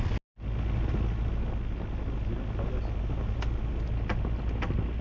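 Car driving up a snow-covered road, with a steady low rumble of engine and tyres after a brief gap near the start. From about three and a half seconds in, scattered sharp clicks sound over the rumble.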